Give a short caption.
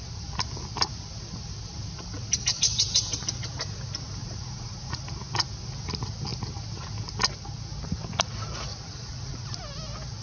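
Outdoor ambience: a steady high hiss over a low rumble.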